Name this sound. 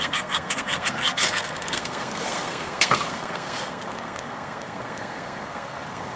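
ferro rod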